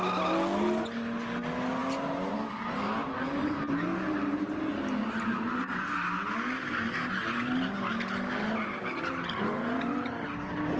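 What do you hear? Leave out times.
Drift cars' engines revving up and down over and over as the cars slide sideways, with tyres skidding and squealing.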